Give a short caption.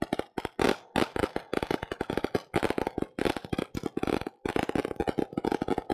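Long strings of firecrackers hanging beneath a hot-air balloon going off in a loud, dense, unbroken crackle of rapid bangs.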